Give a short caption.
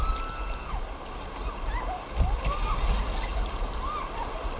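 River water rushing and splashing around a kayak's bow as it runs through a riffle, with low rumble from wind on the microphone.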